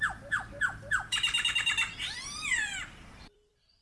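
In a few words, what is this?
cacique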